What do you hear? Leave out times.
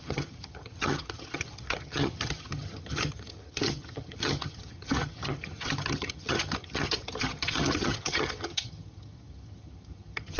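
Thick slime squeezed and kneaded by hand: a quick, irregular run of sticky clicks and pops.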